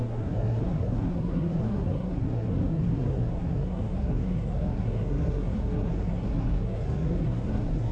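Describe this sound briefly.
Single-engine piston propeller plane at takeoff power, heard from inside the cabin, a loud steady drone.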